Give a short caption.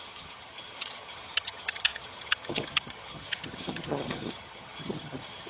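Aerosol spray paint can spraying in many short hissing bursts as a letter is painted on a wall.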